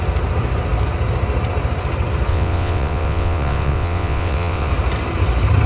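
Steady low rumble of a small open vehicle running and rolling slowly along a paved road, swelling slightly near the end.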